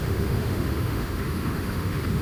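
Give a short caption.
Wind rumbling on the microphone outdoors, steady throughout, with faint bird chirps scattered over it.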